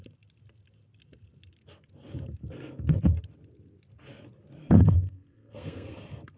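Muffled water movement around an underwater camera: irregular low sloshing and soft knocks, a loud thump about four and a half seconds in, then a short rushing hiss.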